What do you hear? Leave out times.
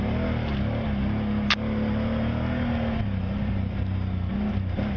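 ATV engine running under load while riding a muddy trail, its pitch rising and falling with the throttle. Three sharp knocks come as the quad jolts over the rough ground.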